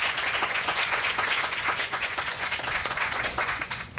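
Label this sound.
applause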